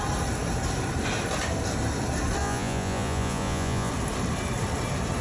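Steady rushing roar of a yakiniku restaurant's tabletop smoke-extraction hoods and ventilation fans, constant throughout.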